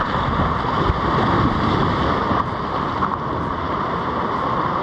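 Steady rushing noise of wind and sea surf, with no distinct events.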